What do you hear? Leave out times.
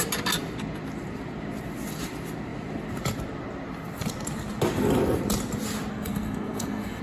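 Sharp metallic clicks and clinks of pliers and a steel brake spring against a tractor's brake housing.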